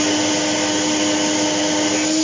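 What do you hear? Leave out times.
A 1984 Hoover Compact S3196 cylinder vacuum cleaner switched on for its first run in years: the motor spins up quickly to a steady whine, its pitch wavering up and down several times.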